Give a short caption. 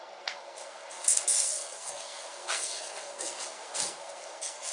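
Scattered short scraping and brushing strokes of painting tools on canvas.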